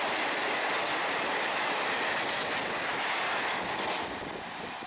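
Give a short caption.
An Indian Railways WAP5 electric locomotive's two-note horn blares and drops slightly in pitch as it passes.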